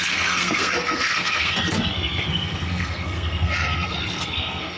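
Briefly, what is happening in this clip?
Hands working on the car's rear seat area and fittings.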